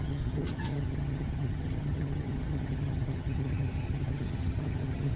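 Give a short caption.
Diesel train engine idling steadily, heard from inside the driver's cab while the train stands at a station: a constant low rumble with a hum.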